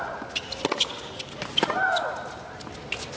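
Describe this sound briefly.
Tennis rally on a hard court.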